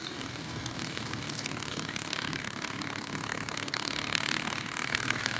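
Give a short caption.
Supermarine Spitfire's Rolls-Royce Merlin V12 engine starting.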